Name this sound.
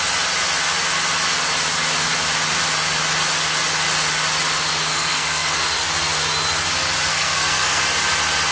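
electric chainsaw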